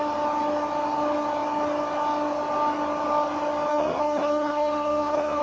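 Christ Genius rollover car-wash gantry running with its side brushes spinning, giving a steady electric-motor hum.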